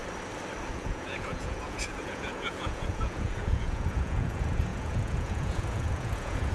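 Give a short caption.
NS 1200-class electric locomotive with an intercity train moving off past the platform.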